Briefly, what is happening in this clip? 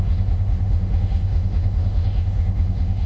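Ford Bronco's engine and drivetrain running, a loud, steady low rumble heard from inside the cab, with faint light rattles over it.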